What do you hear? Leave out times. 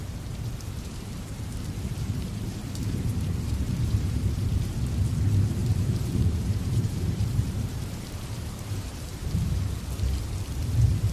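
Steady rain with rolling thunder underneath.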